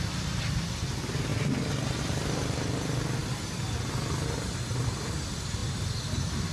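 A steady, low engine rumble.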